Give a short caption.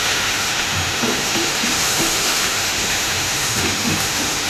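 Chopped garlic and ginger sizzling in hot oil in a kadai.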